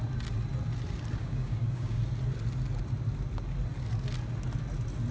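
Steady low background rumble of an outdoor paddock, with a few faint clicks and taps scattered through it and a short low hum near the end.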